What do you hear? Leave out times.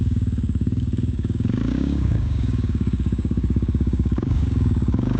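Suzuki DR-Z400 supermoto's single-cylinder four-stroke engine revving up and down as the bike is ridden and slid around, through an exhaust with its baffle and spark arrester removed.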